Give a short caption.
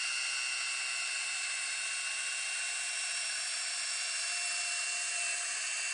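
Cordless drill running steadily, spinning a 3-inch polishing pad loaded with rubbing compound against a plastic taillight lens.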